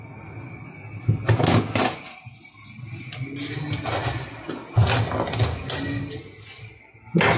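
Metal kitchen tongs clicking and knocking against a pot and mugs in a few short bursts as pieces of fried lángos dough are lifted out and hung up to drain, with a louder double clatter near the end.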